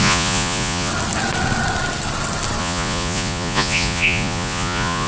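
Wood fire under a spit-roasting whole cow crackling, with a few sharp pops, and faint whistled bird calls in the background.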